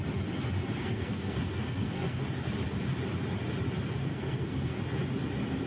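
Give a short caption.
Loud, steady drone of an aircraft in flight, heard from on board.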